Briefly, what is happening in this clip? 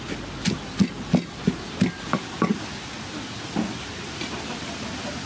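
Wooden pestle pounding tamarind, chili and garlic in a wooden mortar.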